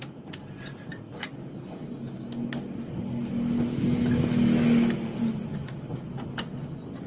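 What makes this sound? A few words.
hand tools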